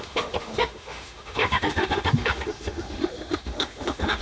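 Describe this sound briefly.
A group of pigs, sows and young piglets, grunting and squealing in many short, irregular calls.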